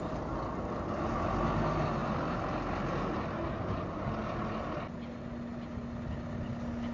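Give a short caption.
London double-decker buses pulling away and turning at low speed, engines running with a steady low hum.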